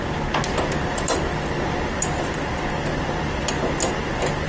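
Irregular sharp metallic clicks of a small ratchet wrench working a nut near a Model T's steering column, the loudest about a second in. The ratchet is being turned the wrong way, so the nut is not tightening.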